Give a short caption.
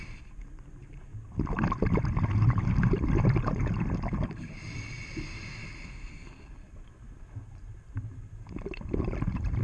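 Scuba diver breathing through a regulator underwater: a short hiss of inhaled air.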